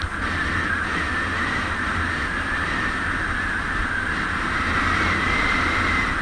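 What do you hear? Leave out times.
Steady riding noise of a bicycle on a road, picked up by a bike-mounted camera: wind and road rumble under a wavering hiss.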